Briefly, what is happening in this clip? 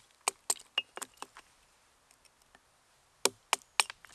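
Repeated sharp wooden knocks in bursts of several quick strikes, with pauses between bursts. A custom SE3 bushcraft knife is being batoned down through a piece of wood with a wooden stick, splitting it into kindling.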